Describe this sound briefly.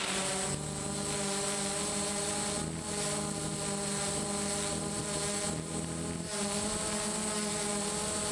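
DJI Phantom 1.1.1 quadcopter's four motors and propellers whining steadily, heard close from the camera on its own frame.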